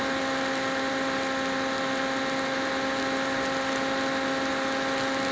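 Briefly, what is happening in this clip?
Electric motor and propeller of a PopWing foam flying wing running at steady cruise throttle, picked up by the onboard camera: a steady hum with a stack of higher whining overtones over a hiss of airflow noise.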